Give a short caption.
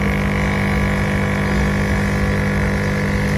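Aquarium pump running with a steady hum, and water running into the tank.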